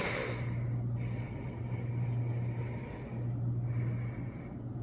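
A sharp snort-like breath at the start, then quiet breathing close to the microphone in two soft stretches, over a steady low hum.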